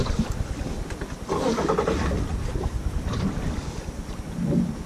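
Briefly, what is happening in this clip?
Wind buffeting the microphone and small waves slapping against the hull of a fiberglass skiff, uneven and gusty.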